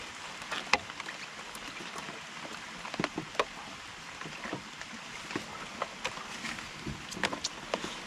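Rain falling: a steady hiss with irregular sharp taps of drops landing close by, on the wooden boat.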